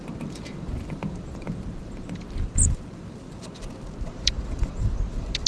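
Gusting wind rumbling on the microphone, under scattered small clicks and taps of birds at a feeder. A short high chirp comes about two and a half seconds in, and a quick falling bird call near the end.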